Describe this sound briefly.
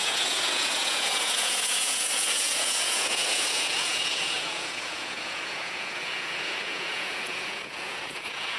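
Small business jet passing low overhead.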